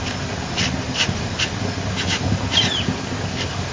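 A small bird chirping, short high chirps repeating two or three times a second, with one down-sliding chirp a little before the end.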